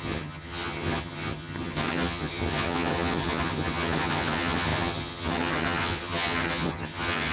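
Nylon shell of a down sleeping bag rustling and swishing in uneven swells as it is rolled up and stuffed into a backpack.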